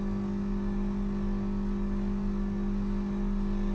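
Bench polishing motor spinning a cotton buffing wheel, a steady, even hum, while a watch case part is pressed against the wheel for the final mirror-finish polish.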